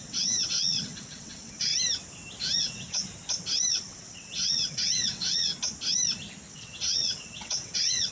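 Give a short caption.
Small birds chirping: short, repeated calls in quick runs of several notes with brief pauses between runs, over a steady high-pitched hiss.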